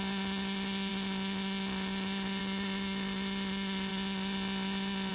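Small OS .12 CV-X nitro glow engine in an RC buggy running steadily at a high idle, holding one constant pitch. It is fully warmed up, deliberately kept at a higher idle than normal to heat the cooling head.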